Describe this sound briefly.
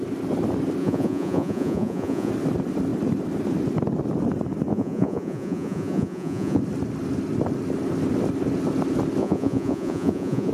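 A tour boat's engine running steadily under way, a constant low hum, with wind buffeting the microphone in uneven gusts.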